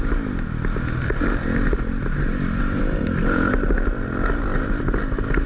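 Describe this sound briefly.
Off-road dirt bike engine ridden hard on a rough trail, its revs rising and falling constantly as the throttle is worked, with a few sharp knocks from the bike over the ground.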